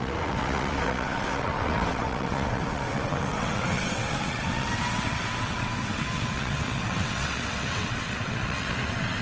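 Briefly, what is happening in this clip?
Boeing 737 MAX 8's CFM LEAP-1B jet engines running at takeoff thrust as the airliner accelerates down the runway: a loud continuous roar with a fan whine that slides in pitch as it passes.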